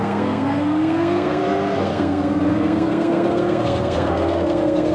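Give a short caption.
A motorcycle and a sedan accelerating hard down a drag strip.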